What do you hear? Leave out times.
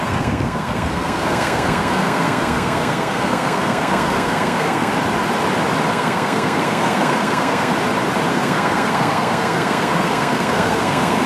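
Steady rushing of fast-flowing stream water, an even unbroken noise.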